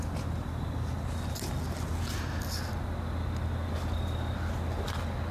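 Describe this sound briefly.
Steady low background rumble.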